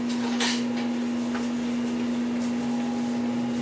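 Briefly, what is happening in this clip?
A silicone spatula spreading thick chocolate ganache.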